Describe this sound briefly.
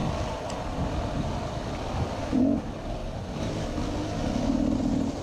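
Onboard sound of a GasGas enduro motorcycle's engine revving up and down as the rider works the throttle on a rough trail. The revs rise and fall repeatedly.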